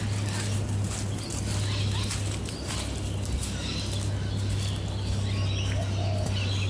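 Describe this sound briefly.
Birds chirping and calling in bushland.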